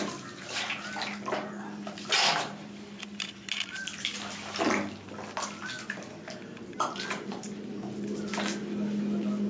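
Hands and a stirring tool sloshing and splashing in a bucket of wet black gunpowder slurry for coating fuse thread, with irregular splashes and knocks against the bucket, the loudest about two seconds in. A low steady hum runs underneath, dropping out for a while in the middle.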